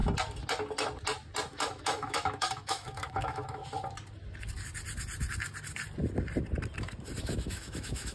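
A clogged motorcycle fuel pump filter being knocked and scrubbed over a tray of petrol to shake the black dirt out of it: a fast, even run of sharp strokes, about five a second, for about three seconds. It is followed by softer, uneven scratchy brushing.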